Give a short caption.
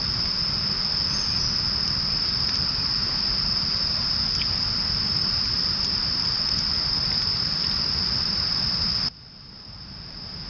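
Insects chirring in a steady high-pitched trill over steady rain and a deep low rumble.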